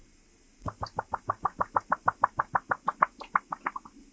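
Liquid draining from a plastic funnel into a bottle, glugging as air bubbles back up through the funnel's neck. The glugs come as a quick, even run of about six a second, start about a second in and stop after about three seconds.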